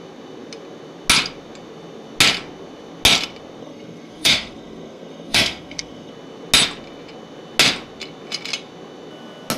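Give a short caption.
Hand hammer striking the top die of a guillotine fullering tool on the anvil, fullering a hot railroad spike at the edge of its twist.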